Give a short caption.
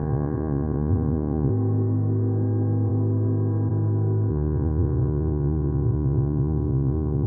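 Large planet-tuned moon gong played continuously with felt mallets, a sustained shimmering wash over a strong low hum near its fundamental.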